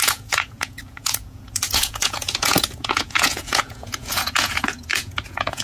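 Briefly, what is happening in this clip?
Foil blind-bag packaging crinkling and crackling as it is torn open and handled by hand, a run of irregular sharp crinkles.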